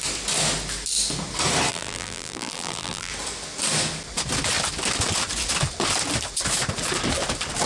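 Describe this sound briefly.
A large cardboard shipping carton being cut and torn open: a blade scraping along packing tape, tape and cardboard ripping, and repeated knocks and thumps as the box flaps are wrenched apart. The packing tape is stuck fast and takes a long struggle to pull off.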